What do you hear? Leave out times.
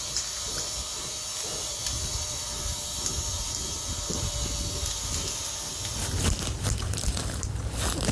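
Dry grass and weeds rustling, tearing and crackling as they are pulled up by gloved hands and scraped with a metal garden rake, with many sharp clicks and scrapes.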